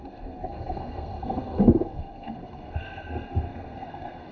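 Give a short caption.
Scuba diver breathing through a regulator underwater.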